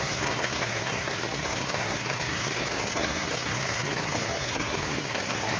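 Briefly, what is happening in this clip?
North American T-28C Trojan's Wright R-1820 nine-cylinder radial engine running steadily in flight, heard from inside the cockpit with a constant loud rush of air over the canopy.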